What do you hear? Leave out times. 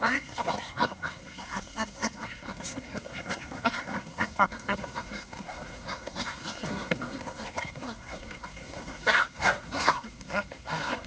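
A flock of domestic ducks eating wet mash from plastic trays: a continuous rapid clatter of bills tapping and dabbling in the feed, mixed with frequent quacks and calls.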